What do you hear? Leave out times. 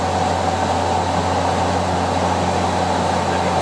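Steady drone of the Bombardier Dash 8 Q400's turboprop engines and propellers as heard inside the flight deck: an unbroken low hum under an even hiss of rushing air.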